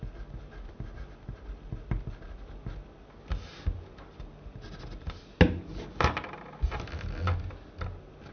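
Wood-cased graphite pencil writing on paper: soft scratching strokes with small ticks. Two-thirds of the way through come a few sharp knocks, the loudest sounds, then more scratching strokes.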